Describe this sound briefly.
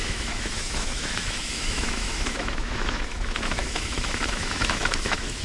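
Mountain bike descending a dirt singletrack at speed: wind rumble on the camera mic and tyres rolling over the trail, with the bike's chain and frame rattling in quick clicks.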